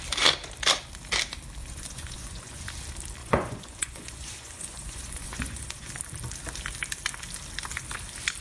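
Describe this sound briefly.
An egg frying in butter in a small nonstick pan: a steady, faint sizzle and crackle.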